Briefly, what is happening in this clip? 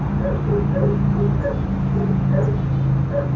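Briard puppies yipping and whining in play.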